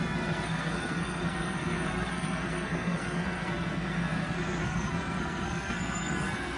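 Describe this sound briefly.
Steady hum and rushing noise of an electric train standing at a station platform.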